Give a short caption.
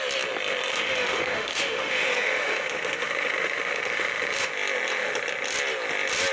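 Yamaha Banshee quad's two-stroke twin and a Corvette's V8 idling and being blipped on the drag-strip start line, with sharp crackles.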